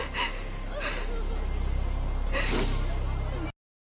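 Gasping, sobbing breaths from a TV drama scene of grief, a few short gasps over a steady low rumble. The sound cuts off abruptly shortly before the end.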